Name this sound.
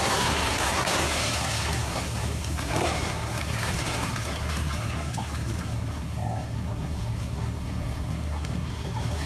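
water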